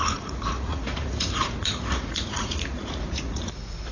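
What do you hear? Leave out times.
Close-up mouth sounds of someone biting into and chewing mochi ice cream.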